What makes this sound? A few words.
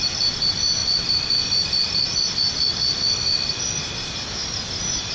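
cricket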